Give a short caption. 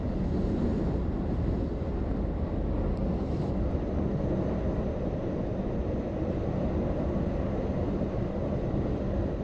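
Keio 9000 series electric train running through a subway tunnel, heard inside the passenger car: a steady rumble of wheels on rails, with a faint steady whine that fades in and out.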